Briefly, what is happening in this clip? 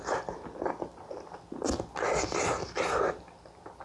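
Eating sounds: chewing and mouth noises while eating a gratin of boiled potato, tomato and onion, coming in irregular bursts with short pauses between.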